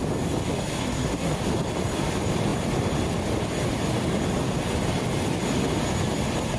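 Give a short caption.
Aircraft turbine engine running steadily on a parked ATR 72 turboprop. It makes a constant loud rush with a thin high whine over it.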